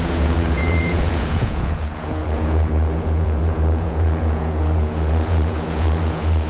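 Multirotor drone's motors and propellers humming loudly and steadily in a hover. About two seconds in, a high hiss fades and the hum settles into clearer steady tones.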